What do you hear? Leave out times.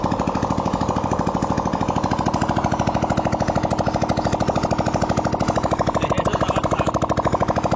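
Yamaha Y16's single-cylinder four-stroke engine running steadily with no exhaust fitted, a rapid, even train of open-header firing pulses, driving the newly aligned chain and rear sprocket.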